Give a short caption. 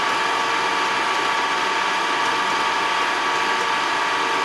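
Farm tractor driving at steady road speed, heard from inside its cab: a constant engine drone under a steady high-pitched drivetrain whine that does not change throughout.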